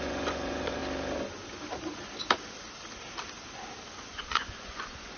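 Steady high chorus of insects, with a few sharp small clicks of a hex key and screwdriver against the chainsaw's carburetor as it is worked loose. A low steady hum stops about one and a half seconds in.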